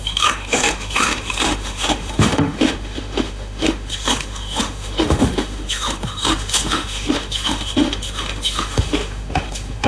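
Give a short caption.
Hard ice cubes being bitten and chewed.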